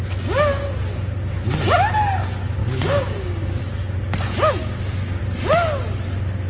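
Whistling fireworks going up one after another: five short whistles, each rising then falling in pitch, about a second apart, over a steady low hum.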